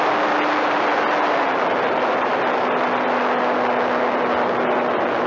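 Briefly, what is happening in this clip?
Electric motor and propeller of an RC model airplane in flight: a steady hum with a loud hiss of rushing air.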